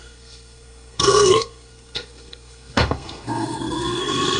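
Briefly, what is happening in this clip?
A man belching loudly several times.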